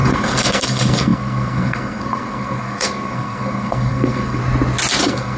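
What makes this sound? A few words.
clicks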